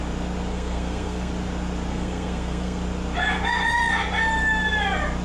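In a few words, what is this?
rooster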